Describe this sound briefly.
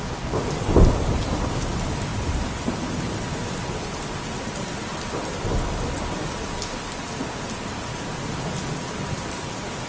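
Steady rain with thunder.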